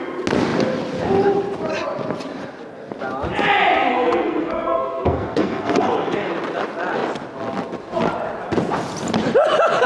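Several dull thuds as a person lands on a padded airbag mat and clambers over foam blocks, with people talking and calling out in the background.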